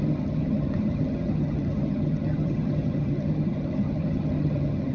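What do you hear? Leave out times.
Steady cabin drone of an airliner's jet engines at low thrust, with a constant low rumble as the aircraft taxis.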